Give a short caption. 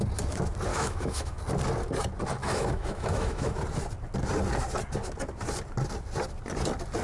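Cardboard glove box liner scraping and rubbing against the steel dash opening as it is worked out by hand with a plastic pry tool, with irregular light knocks and rustles.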